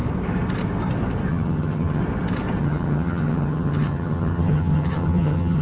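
Steady low rumble of wind buffeting a vehicle, with a few scattered sharp ticks and stronger low gusts in the last second and a half.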